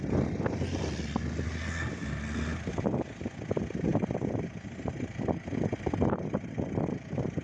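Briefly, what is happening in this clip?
Gusty wind buffeting the microphone in irregular flutters, over the low engine note of a Land Rover Defender as it descends a steep sand slope.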